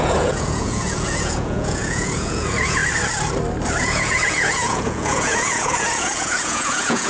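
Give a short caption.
Electric motor and gearing of a radio-controlled scale rally truck whining as it drives over sand, the pitch rising and falling with the throttle.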